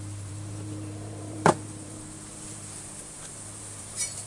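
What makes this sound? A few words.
buzz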